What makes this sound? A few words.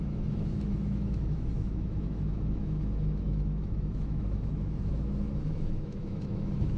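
truck engine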